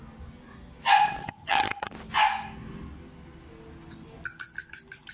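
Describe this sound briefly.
A small dog barking in short, high yaps.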